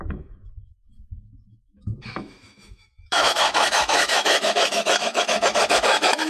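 Grip tape on a kick scooter deck being scraped rapidly back and forth along the deck's edge with a hand tool, scoring the gritty tape so the overhang can be trimmed. The run of quick raspy strokes starts about three seconds in, after some light handling, and stops about a second before the end.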